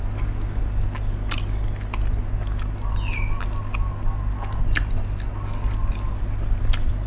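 Close-up chewing and lip smacking of a man eating chicken off the bone, with a few sharp clicks, over a steady low hum. A short high falling chirp comes about three and a half seconds in.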